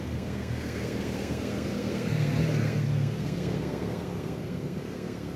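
A motor vehicle's engine running steadily, getting louder about two and a half seconds in, then slowly fading away.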